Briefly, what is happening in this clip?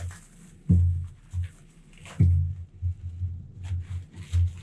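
Clear plastic bag crinkling and rustling in the hands in short irregular bursts as a small metal part is unwrapped.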